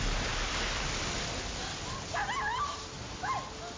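A swarm of giant mutant cockroaches surges in with a dense rushing hiss over a low rumble, loudest at the start and then fading. A few high, wavering squeals follow about halfway through.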